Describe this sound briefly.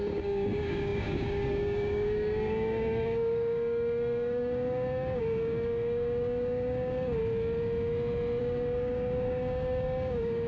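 Racing sport bike engine held at high revs, heard from on board. Its pitch climbs slowly in long pulls and jumps abruptly at several gear changes.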